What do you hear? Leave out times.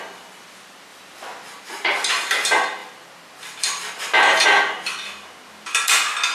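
Bursts of metallic clinking and scraping as a chrome quill stem and handlebar are slid into a bicycle's headset and twisted into line, about five separate clusters with quiet gaps between them.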